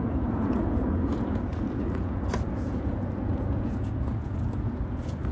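Tennis rackets striking the ball during a rally on a hard court: a sharp pop at the serve, another about two seconds in, and a third near the end. A steady low rumble runs underneath.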